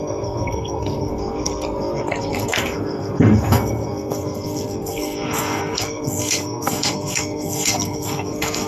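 Water poured into a steel mixing bowl of gram flour, with one sharp knock of a vessel on the bowl about three seconds in and a brief soft splash. Then come light clinks and clicks as a hand mixes the batter against the steel, over a steady hum.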